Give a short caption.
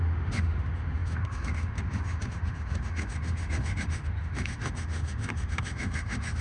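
Continuous rubbing and scraping of an abrasive tool working the rusty iron poor box, with many small ticks through it and a low hum underneath.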